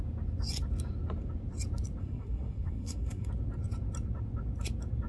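Grooming scissors snipping the tufts of fur on top of a dog's paw: a dozen or so quiet, irregular snips over a low steady hum.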